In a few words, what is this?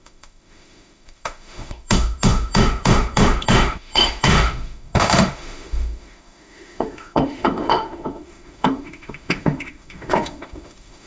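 milling machine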